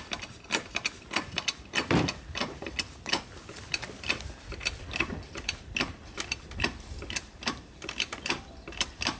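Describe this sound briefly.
Hydraulic bottle jack being pumped by hand under a timber house post.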